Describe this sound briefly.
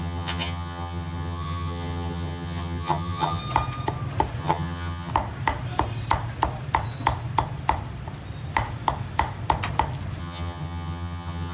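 Meat cleaver chopping Vietnamese roast pork (heo quay) on a thick wooden chopping block.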